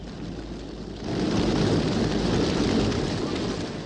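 A fire burning, a steady noisy crackle and rush that swells about a second in.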